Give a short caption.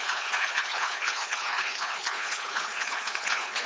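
Audience applause, many hands clapping at once.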